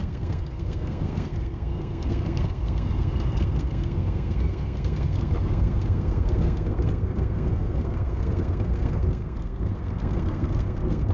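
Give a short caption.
Jeep driving over a dirt desert track, heard from inside the cab: a steady engine and tyre rumble, with scattered knocks and rattles as it goes over bumps.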